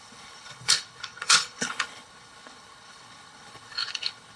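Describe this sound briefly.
Small metal hardware and a panel being handled and fitted on a workbench.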